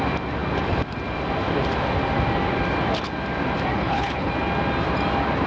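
Steady loud roar of outdoor background noise, with no clear voices, dipping briefly about a second in.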